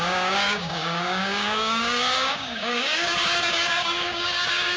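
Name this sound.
quad engine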